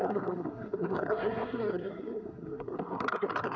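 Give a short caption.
Muffled underwater sound: gurgling water with a steady hum and many scattered clicks and crackles.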